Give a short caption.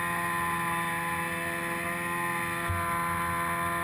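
Snowmobile engine running at steady cruising revs, its pitch holding nearly constant with only slight rises and dips.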